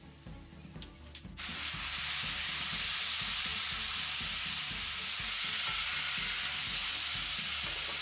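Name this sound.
frying pan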